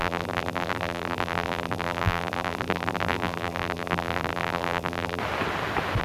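Steady hiss and crackle of an old optical film soundtrack, with a few soft low pops.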